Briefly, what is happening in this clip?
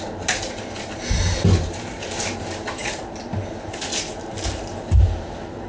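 Scattered light clicks and knocks of things being handled.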